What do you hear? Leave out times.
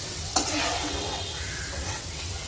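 Chopped nuts sizzling in hot ghee in a frying pan while a steel slotted spoon scoops them out, with metal clinks of the spoon.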